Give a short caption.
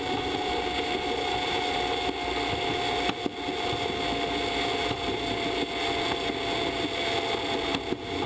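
Shweeb pod's wheels running along its overhead monorail rail, a steady loud rumble and whine inside the pod's shell. A thin whining tone in it slowly falls in pitch.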